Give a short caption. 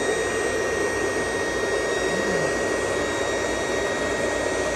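Lejiang electric cloth cutting machine running steadily, its motor giving a constant high whine as the blade cuts through a stack of fabric layers.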